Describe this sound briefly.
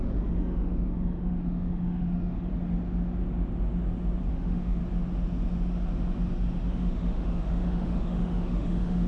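Steady drone of a large car ferry under way: a constant low hum from its engines and funnel, with the rush of wind and water around the deck.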